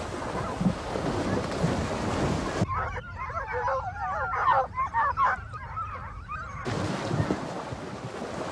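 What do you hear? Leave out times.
Horses splashing through a stream, a loud rush of water noise.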